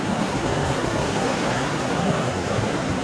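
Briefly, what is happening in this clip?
Caribbean Sea surf breaking along a rocky shore.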